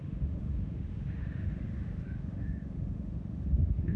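Wind buffeting a phone's microphone: a steady low rumble, with a faint voice in the background from about a second in.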